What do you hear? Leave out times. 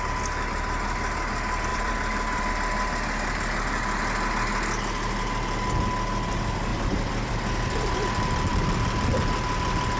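Heavy diesel truck engine idling steadily, with a constant thin whine over it.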